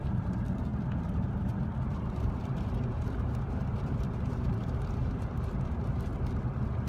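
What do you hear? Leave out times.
Steady noise inside a car's cabin at highway speed on a wet road: tyres hissing on the wet pavement over a low engine and road drone.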